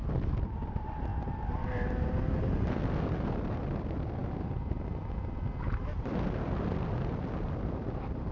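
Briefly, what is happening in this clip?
Heavy wind rush and tyre and road noise from beside the front wheel of a Porsche 911 GT3 lapping a race track at speed, with its flat-six engine running underneath. Short squealing tones come a few times during the hard braking.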